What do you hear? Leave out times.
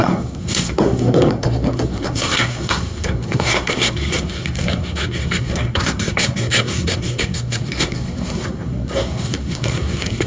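Scissors cutting construction paper: a run of irregular short snips and paper rustling, with a few sharper clicks. A low steady hum sits underneath.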